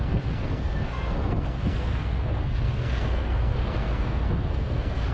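Fishing boat under way, its engine running as a steady low drone, with water rushing past the hull and wind buffeting the microphone.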